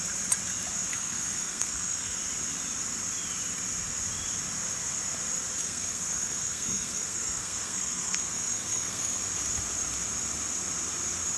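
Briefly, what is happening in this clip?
Outdoor ambience of insects chirring steadily in a high, unbroken band.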